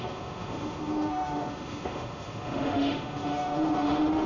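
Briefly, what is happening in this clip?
Calves bawling repeatedly in drawn-out moos, about five calls, some overlapping.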